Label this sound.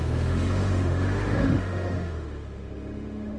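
ATV engine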